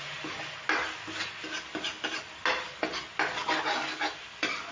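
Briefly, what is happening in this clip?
Steel spoon scraping and stirring a thick masala paste around a steel kadai as it fries in oil, the spices being roasted (bhuna) into the onion-tomato base.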